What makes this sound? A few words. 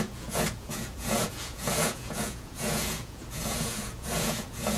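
pencil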